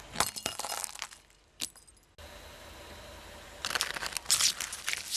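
Car tyre rolling onto a glass light bulb, which breaks with a sharp pop and a crackle of glass about half a second in and a second crack a little later. Then, under a low engine rumble, the tyre crushes plastic cups full of water beads in a dense crackling and squishing burst near the end.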